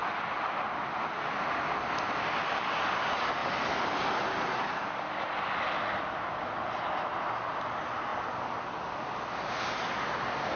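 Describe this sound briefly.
Continuous motorway traffic passing below: tyre noise and engines of cars, vans, a coach and heavy lorries, swelling and easing a little as vehicles go by.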